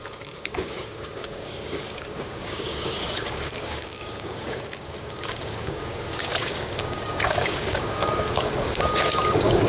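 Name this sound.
fishing reel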